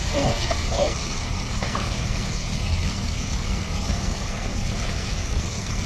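Aloo matar (potato and pea curry) sizzling in a cooking pan: a steady, even hiss.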